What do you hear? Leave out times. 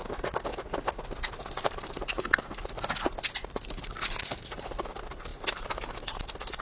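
A person eating close to the microphone.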